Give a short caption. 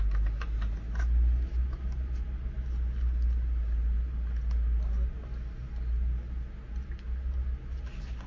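A loud, steady low rumble of unclear origin, with scattered light clicks and knocks of a plastic charger housing being handled as its circuit board is slid into the case and the case is closed.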